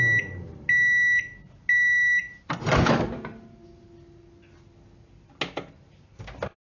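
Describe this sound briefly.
Microwave oven running with a low hum that winds down as the timer runs out.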